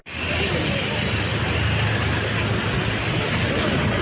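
Steady outdoor background noise with a low hum and faint voices of people in the background. The sound drops out for an instant near the start.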